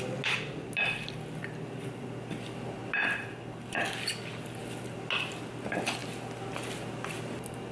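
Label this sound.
wooden spoon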